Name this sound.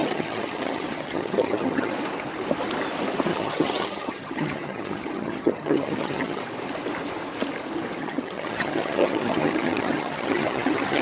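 sea waves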